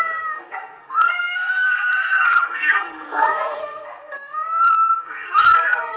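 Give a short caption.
Cats yowling at each other in a standoff: a series of long, wavering yowls, one after another, with a few short sharp sounds between them.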